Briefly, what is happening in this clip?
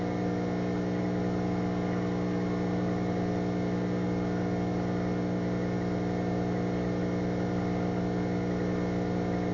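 Steady electrical hum, a stack of even low tones that does not change.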